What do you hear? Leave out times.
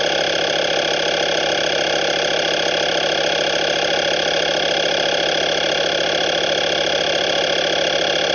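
Audew 12 V DC portable air compressor (tyre inflator) running steadily under load, pumping air into a car tyre through its hose. It is a loud, even mechanical drone whose pitch sinks slightly over the run.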